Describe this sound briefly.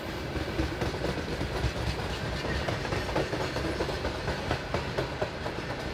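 Freight train of coal-laden open gondola wagons rolling past, with a steady rumble of wheels on rail and repeated clusters of clattering knocks as the wheel sets pass over rail joints.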